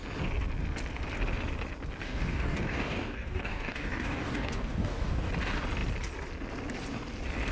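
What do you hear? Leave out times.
Mountain bike rolling down a dirt flow trail: a steady rumble of wind on the camera microphone under the hiss of knobby tyres on dirt, with frequent sharp clicks and rattles from the bike over bumps.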